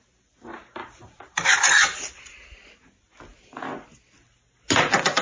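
Rubbing and scraping handling noises as objects are picked up and moved by hand: several short bursts, the loudest about two seconds in and again near the end.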